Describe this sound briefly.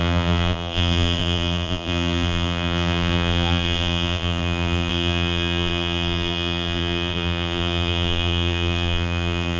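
Diesel farm tractors and street traffic running, a steady engine drone.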